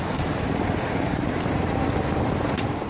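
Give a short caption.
Steady road traffic: cars passing on a multi-lane road.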